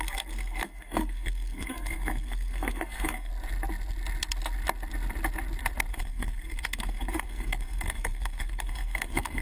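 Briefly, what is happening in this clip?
Mountain bike riding fast down a dirt singletrack: steady wind rumble on the microphone with constant rattling and knocking as the bike bounces over roots and bumps.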